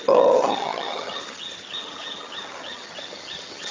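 A bird repeats a short, high chirp steadily, about three times a second. About a third of a second in, a sudden loud brushing noise fades away over the next second.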